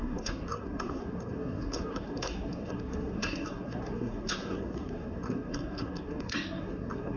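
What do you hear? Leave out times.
Close-up eating sounds of a person chewing small sea snails and sucking them from their shells.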